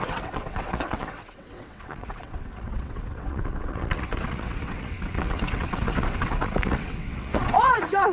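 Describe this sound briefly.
2019 YT Capra mountain bike descending fast on singletrack, heard from a GoPro on the rider. Tyres roll over packed dirt, rocks and a stretch of wooden planking, with frequent rattling knocks from the bike and wind buffeting the microphone.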